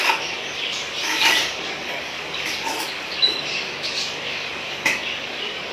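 Metal slotted spoon scraping and clinking against steel and clay pots as cooked rice is scooped out and layered for biryani, in several short scrapes. Short high chirps sound in the background.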